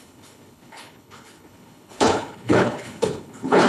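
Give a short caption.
Knocks and clatter of hard workshop items being rummaged through and handled.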